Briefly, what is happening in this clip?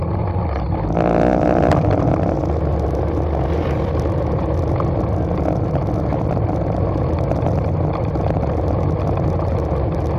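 A small motorcycle engine running steadily while being ridden, with wind rushing over the microphone.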